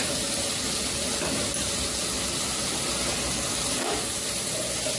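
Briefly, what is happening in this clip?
Vegetables sizzling steadily in hot oil in a pan while a metal spoon stirs them.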